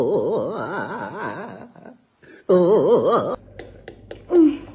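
A man laughing in a high, rapidly wavering voice, in a long run that fades about two seconds in and a second short burst around three seconds. After that, scattered small clicks and smacks of people eating noodles.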